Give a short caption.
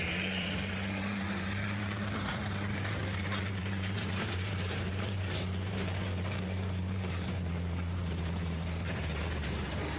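Large crawler excavator's diesel engine running steadily under load as it digs and swings to load a dump truck, with scattered clanks over the engine.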